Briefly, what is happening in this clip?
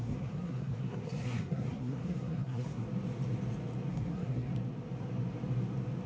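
Steady low hum throughout, with a few faint clicks and soft handling sounds as toppings are placed into a ceramic bowl of soba with wooden chopsticks.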